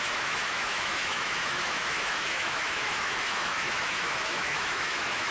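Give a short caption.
Audience applauding steadily, starting abruptly as a recited poem ends.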